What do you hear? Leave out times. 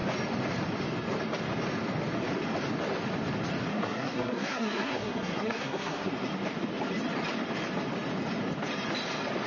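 Pakistan Railways Bolan Mail passenger train running through at speed, heard from beside a coach: a steady rush of wheels on the rails and passing air.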